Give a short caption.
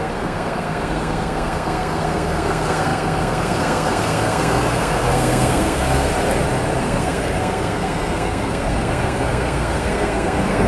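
Hong Kong double-decker electric tram standing with a steady low hum.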